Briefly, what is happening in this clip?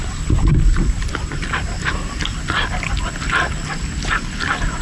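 A dog smacking and licking its lips after being fed pork jerky: an irregular run of short wet clicks.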